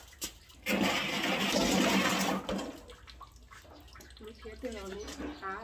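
Water splashing and pouring from basins while dishes are washed by hand, with a loud rush lasting about two seconds, starting about a second in. Dishes clink a few times, and a person's voice is heard near the end.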